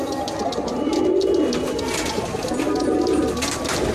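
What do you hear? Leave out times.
Several highflyer pigeons cooing continuously, the coos overlapping one another, with a couple of brief sharp clicks.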